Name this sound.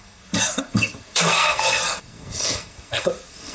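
cough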